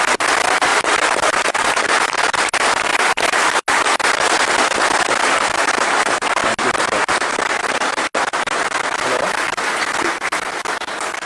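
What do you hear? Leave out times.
A crowd applauding steadily with many hands.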